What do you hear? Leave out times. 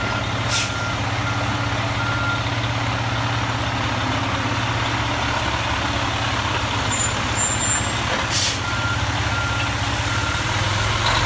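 Pierce fire engine's diesel engine running as the truck reverses, its back-up alarm beeping steadily.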